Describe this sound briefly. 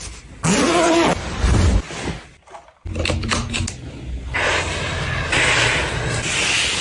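Bedding being handled: fabric and pillowcases rustling and swishing in irregular bursts, with soft thumps and pats as pillows are set down and smoothed on the mattress.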